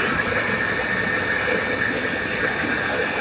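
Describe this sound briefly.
Tresemme Salon Smooth Professional hair dryer running steadily, a rush of blown air with a thin high whine as it is worked through hair.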